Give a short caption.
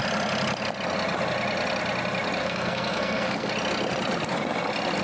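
Engine of a small Ödbjörn forestry forwarder running steadily as the machine drives loaded with logs.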